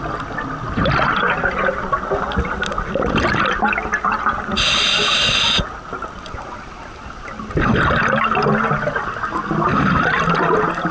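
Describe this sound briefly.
A scuba diver breathing through a regulator underwater.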